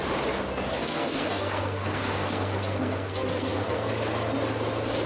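Inflated latex balloons being handled and pressed into a balloon garland strip, rubbing against one another in faint, irregular rustles, over a low steady hum.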